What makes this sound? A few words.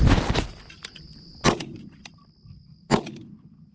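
shotgun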